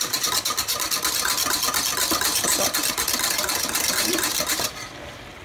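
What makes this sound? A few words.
whisk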